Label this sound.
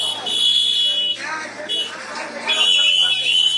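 alarm tone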